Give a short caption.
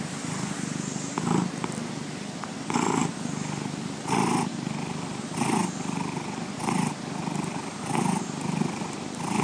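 Domestic cat purring steadily and faintly.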